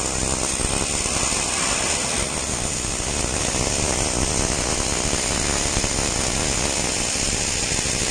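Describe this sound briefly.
Automatic MIG welding arc running along a container panel butt seam: a steady crackling hiss that holds an even level throughout.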